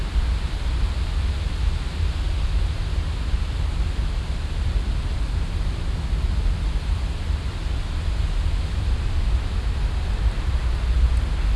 Mittags am kleinen Seeteil nahe zweier stark befahrener Strassen.
Verkehrsrauschen und eine Windböe in den Bäumen.
soundmap nrw: topographic field recordings & social ambiences
hofgarten, see an heinrich heine allee, 21 August, 10:57